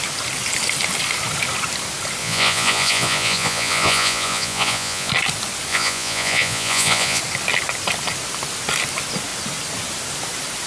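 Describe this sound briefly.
Sea water lapping and splashing against shoreline rocks.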